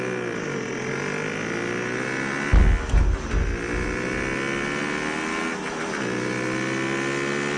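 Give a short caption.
Several motorcycle engines running and accelerating, their pitch rising steadily as the bikes approach.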